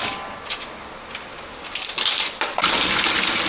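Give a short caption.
Knife peeling vegetables over a stainless steel bowl, with scattered light clicks and knocks.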